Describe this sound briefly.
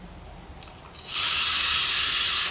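A vape draw through a dripping atomizer fired at 60 watts.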